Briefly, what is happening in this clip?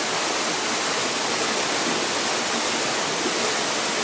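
Mountain stream running over rocks and small cascades, a steady, even rush of water.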